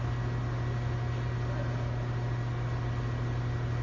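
Steady low mechanical hum with an even hiss, unchanging throughout, like a fan or ventilation unit running.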